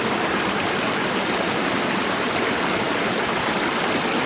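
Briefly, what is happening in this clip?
Shallow rocky stream running steadily, a continuous rush of water over stones.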